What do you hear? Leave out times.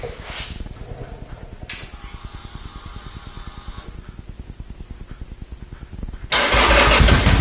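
Harley-Davidson Iron 883's air-cooled V-twin engine started from a newly wired push-button ignition switch.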